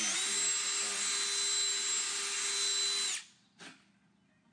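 Cordless drill whining at speed as it drills out a hole in a car's trunk lid a touch larger to fit a riv nut; its pitch steps up slightly just after the start. The motor stops abruptly a little over three seconds in, and a short knock follows about half a second later.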